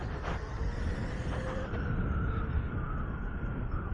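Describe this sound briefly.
Electric pit bike being ridden over grass: heavy wind and riding rumble on the camera microphone, getting louder as it goes, over a faint steady motor whine.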